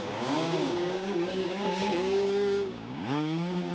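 Enduro dirt bike engine revving hard, its pitch rising and falling with the throttle, holding steady briefly, then climbing sharply about three seconds in before dropping away near the end.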